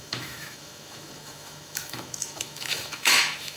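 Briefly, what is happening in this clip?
Handling of a printed paper sheet on a cutting mat.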